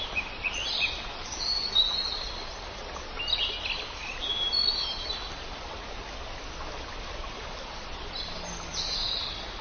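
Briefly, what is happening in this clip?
Small birds chirping in short high calls on and off throughout, over steady background noise.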